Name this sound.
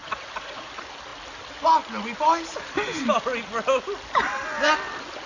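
river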